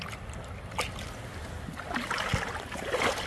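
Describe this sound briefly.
Water sloshing and dripping as hands lower a trout into a shallow stream and let it go.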